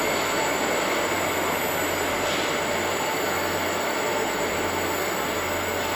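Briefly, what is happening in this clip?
Loram C21 rail grinder train running on the line, a steady broad rushing noise with a low hum and a thin high whine, slowly fading as the train moves away.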